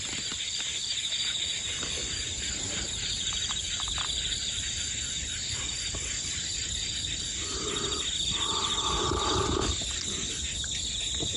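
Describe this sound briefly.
Insects chirring steadily in the grass, a faint high trill.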